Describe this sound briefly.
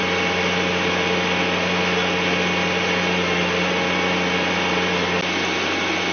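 Steady drone of flight-line machinery at a parked cargo aircraft: a low hum with a thin high whine.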